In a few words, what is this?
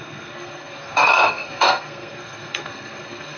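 cooking pot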